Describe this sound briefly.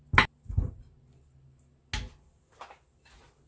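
Pieces of raw cow trotter dropped by hand into an empty stainless steel stockpot.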